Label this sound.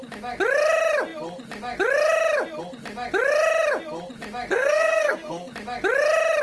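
vocal cry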